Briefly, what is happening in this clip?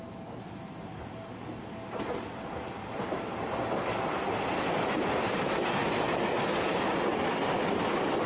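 Seibu 40000-series electric train pulling out of a station.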